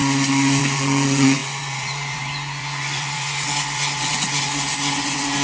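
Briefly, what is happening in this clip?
Bauer random orbital sander running steadily against the wooden lid of a crate.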